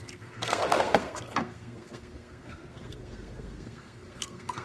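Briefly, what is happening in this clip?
Handling noise at a dining table.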